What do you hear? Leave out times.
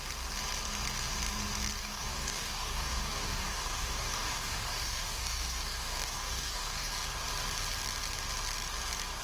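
Hanging flex-shaft rotary tool running at steady speed with a rough carbide bit, grinding the edge of a stock LS fuel injector to clean it up after its cap has been cut off. A steady high whine over a gritty hiss.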